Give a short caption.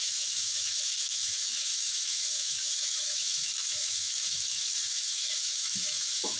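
Ground spice paste (garlic, shallot, candlenut) with tomato, lemongrass and ginger frying in oil in a pan, sizzling steadily with fine crackle while it is sautéed until fragrant.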